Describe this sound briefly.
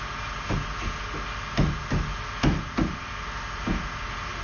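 Short knocks and clanks of sheet-metal bodywork on a rusted truck rocker panel, coming in small groups.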